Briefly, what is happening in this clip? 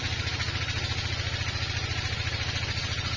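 Engine of a band sawmill running while a log is sawn.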